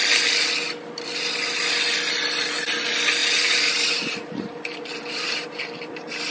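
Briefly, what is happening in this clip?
Earthwise 7-blade push reel mower cutting Bermuda grass, its spinning reel shearing the blades against the bed knife in a continuous rasping whir. The sound swells and fades several times as the mower is pushed toward and away.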